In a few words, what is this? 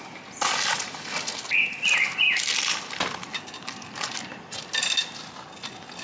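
birds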